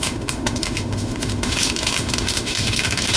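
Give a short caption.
Shiny plastic wrapper of a trading-card pack crinkling and being torn open by hand.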